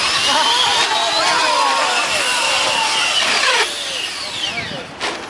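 Several radio-controlled cars' motors whining together, the pitch rising and falling with throttle as they race down a concrete slope. The whine cuts off suddenly about three and a half seconds in.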